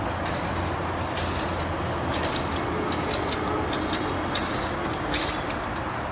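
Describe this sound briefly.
TTC CLRV streetcar rounding a tight loop curve at low speed. A low motor hum is heard.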